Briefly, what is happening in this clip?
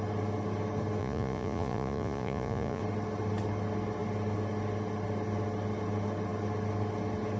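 Steady electrical hum, several even tones held without change.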